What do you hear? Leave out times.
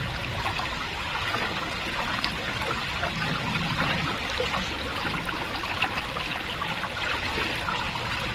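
Creek water running and trickling steadily over rocks.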